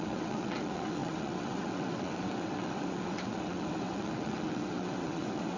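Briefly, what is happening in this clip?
Diesel engine of a JCB 3DX backhoe loader running steadily while its backhoe arm digs wet soil, with a few faint clicks.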